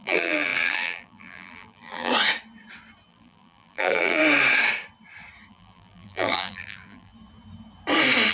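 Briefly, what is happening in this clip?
A man breathing forcefully through a set of barbell biceps curls.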